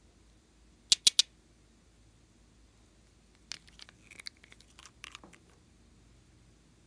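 Glass nail-polish bottles handled close to the microphone: three quick sharp clicks about a second in, then a scatter of smaller clicks and scrapes in the middle as the screw cap is twisted off the purple bottle.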